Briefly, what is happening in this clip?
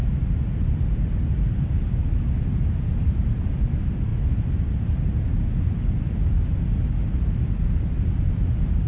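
Brown noise: a steady, deep hiss that is heaviest in the bass and thins out toward the highs, with no change in level or character.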